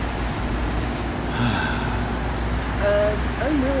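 Steady low rumble of a vehicle, with a brief hummed "mm" from a person about three seconds in and a few soft voice sounds near the end.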